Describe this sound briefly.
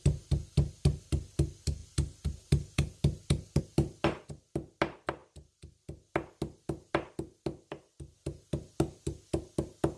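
Fresh ginger being pounded in a mortar and pestle.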